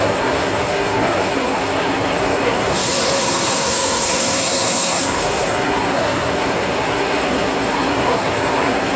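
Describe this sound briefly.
Steady in-flight jet noise from a KC-135 tanker, an even rush of engine drone and airflow.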